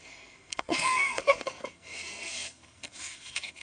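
A woman's breathy laugh and exhale, with a light click just before it.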